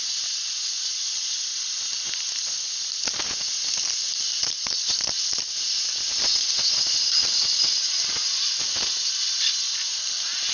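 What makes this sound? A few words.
floor jack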